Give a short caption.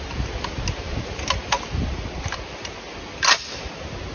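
Metallic clicks from a Remington 7400 semi-auto rifle being handled.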